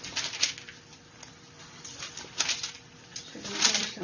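Thin pages of a large Bible being leafed through by hand: a series of soft papery flicks and rustles, some in quick pairs, the last ones closest together near the end.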